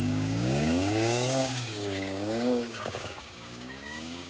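BMW 335i's turbocharged straight-six revving hard while the car drifts on wet pavement. The revs climb for about a second and a half, dip, climb again, then drop off about three seconds in.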